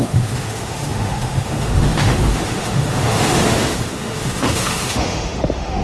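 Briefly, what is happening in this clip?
Loud, continuous rumble of an IMOCA 60 racing yacht's carbon hull driving through heavy seas, with rushing water and a few sharp knocks from the boat slamming.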